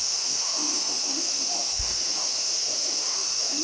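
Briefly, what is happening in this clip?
Steady high-pitched insect chorus.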